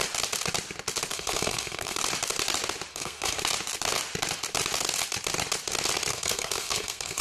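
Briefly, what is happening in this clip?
Flame Thrower brand 'Incredible' ground firework fountain spraying sparks with a dense, continuous crackle.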